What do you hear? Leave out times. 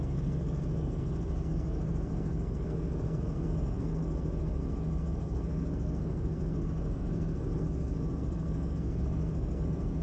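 Helicopter in flight: a steady engine and rotor drone with a thin, constant high whine over it, unchanging throughout.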